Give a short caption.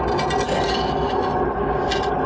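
Steady rushing hum from a solid-fuel boiler's firebox.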